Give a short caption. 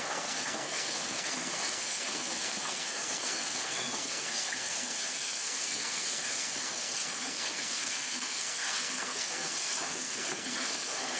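Steam locomotive 46233 'Duchess of Sutherland', an LMS Princess Coronation class Pacific, rolling slowly past with wheels clicking over the rail joints and pointwork.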